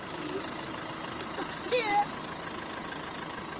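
Young children's voices: a single short, high-pitched squeal from a child about halfway through, with faint murmurs, over steady background noise.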